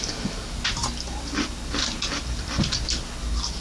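Close-up chewing of food, with small crunches and wet mouth clicks a few times a second.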